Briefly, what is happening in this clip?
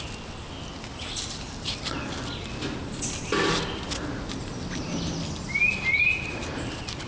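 A bird calling faintly in the background.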